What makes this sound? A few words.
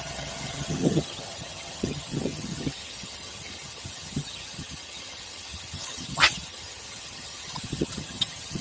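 engine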